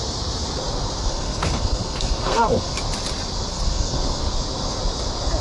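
A steady high insect chorus buzzes from the trees over a low rumble. A sharp click comes just under one and a half seconds in, and a short cry of "Ow!" about two and a half seconds in.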